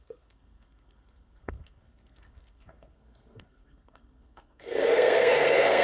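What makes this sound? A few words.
hair dryer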